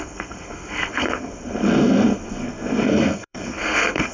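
Scraping and rubbing with a few sharp knocks as a drain inspection camera's push rod is pulled back through the pipe.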